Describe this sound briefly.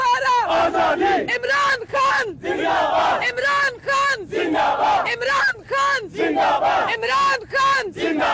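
A woman shouting protest slogans in a loud, high voice, with a crowd of protesters chanting along.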